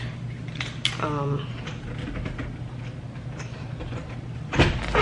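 Handling noise and clatter from a handheld camera as the person carrying it moves about, over a steady low hum. There is a loud thump with clicks about five seconds in, and a short high beep near the end.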